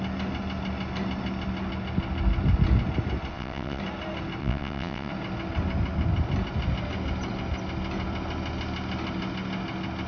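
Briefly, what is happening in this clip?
Diesel engine of a truck-mounted hydraulic crane running steadily with an even hum.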